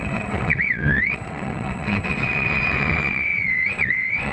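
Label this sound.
train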